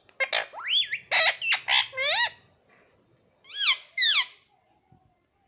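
Indian ringneck parrot calling: a quick run of loud swooping pitched calls lasting about two seconds, then two falling calls about three and a half seconds in.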